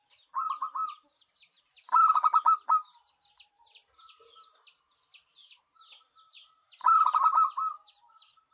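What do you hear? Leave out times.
Zebra dove (perkutut) cooing: about a dozen short bursts of quick, stuttering coos, with a faint, rapid high chirping of small birds between the phrases.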